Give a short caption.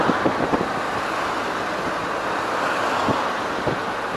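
Moving car heard from inside the cabin.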